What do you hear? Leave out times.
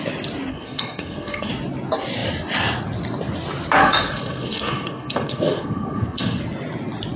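Metal forks clinking against glass bowls and glassware knocking on a glass tabletop, in scattered sharp clinks.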